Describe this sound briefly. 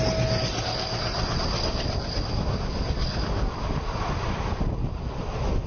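Passenger train running on the rails with a steady rumble and wheel clatter.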